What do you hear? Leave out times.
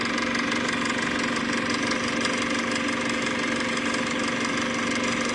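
A steady mechanical hum with fixed pitches and an even level that never changes.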